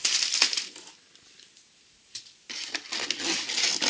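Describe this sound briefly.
Cardboard box and plastic wrapping being handled, rustling and crinkling.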